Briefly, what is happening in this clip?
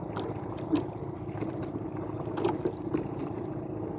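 Small outrigger fishing boat's engine running steadily, with scattered short knocks.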